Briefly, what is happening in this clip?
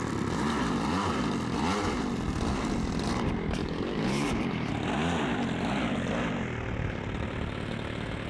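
Engine of a radio-controlled Piper J-3 Cub model airplane.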